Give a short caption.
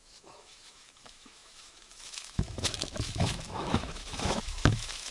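Tree leaves and twigs rustling and crackling as branches are pushed aside and handled.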